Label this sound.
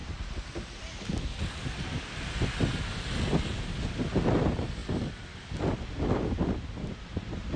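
wind noise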